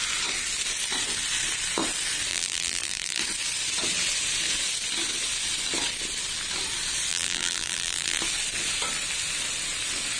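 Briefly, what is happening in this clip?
Chopped cucumber sizzling steadily in hot oil in a wok as a metal spatula stirs it, with scattered light clinks and scrapes of the spatula against the pan.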